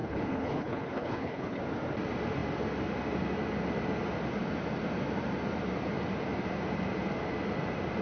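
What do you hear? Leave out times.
Steady engine and road noise of a commuter express bus heard inside the passenger cabin as it drives through a tunnel.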